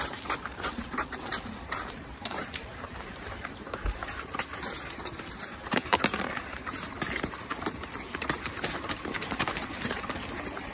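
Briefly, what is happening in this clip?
Footsteps on asphalt.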